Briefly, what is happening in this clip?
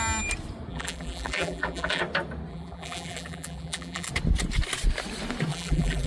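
Socket wrench on an extension tightening the bolts of a Humvee water pump and front cover plate to torque. Two short bursts of ratcheting come through, with scattered sharp metal clicks and clinks of the tools.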